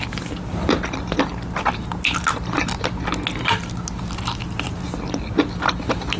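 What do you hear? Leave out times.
Close-miked chewing and wet mouth clicks of someone eating king crab meat, with scattered sharp smacks.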